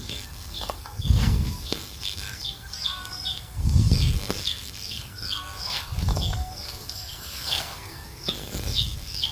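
A bird chirping over and over in the background: short, high, falling notes, two or three a second. Dull low thumps come about every two and a half seconds.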